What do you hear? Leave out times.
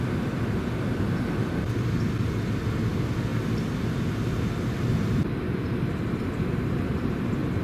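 Outdoor ambience with wind buffeting the microphone.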